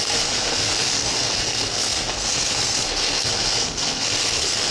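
Torrential rain beating on the car's windshield and roof, heard from inside the moving car as a steady dense hiss with slight surges, over the car's low road rumble.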